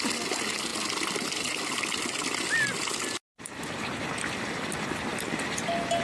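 Steady rush of running water, breaking off completely for a split second a little past halfway, then resuming.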